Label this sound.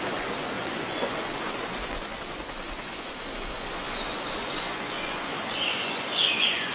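crickets and birds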